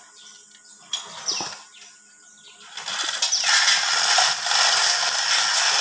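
Manual chain hoist being worked by hand: the hand chain rattles and clinks through the hoist in two short pulls, then runs on continuously from about two and a half seconds in as it is pulled hand over hand.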